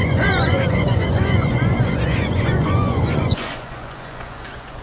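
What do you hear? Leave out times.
A chorus of wetland birds calling: many short, arched honking calls repeating and overlapping, with higher descending chirps among them.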